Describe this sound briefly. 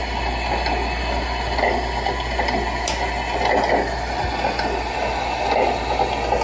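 Light handling noise.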